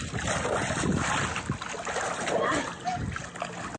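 Water splashing and sloshing in a small inflatable pool as two children move through it and come up out of the water; it cuts off suddenly near the end.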